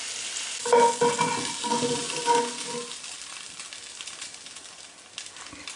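Flour-coated beef cubes sizzling in hot olive oil in a casserole pan. About half a second in, a metal slotted spoon clatters against the pan with a ringing clang lasting a couple of seconds. Fainter scrapes and clicks follow as the sizzling dies away.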